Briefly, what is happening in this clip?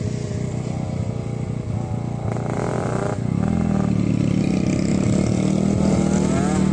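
Bucci BR10GP mini racing motorcycle's engine revving up and dropping back again and again as it is ridden hard through the corner.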